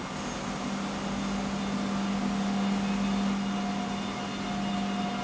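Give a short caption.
Electric multiple-unit train humming steadily as it starts to pull away from the platform.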